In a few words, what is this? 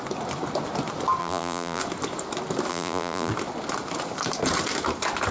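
footsteps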